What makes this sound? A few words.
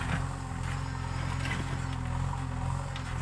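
backhoe engine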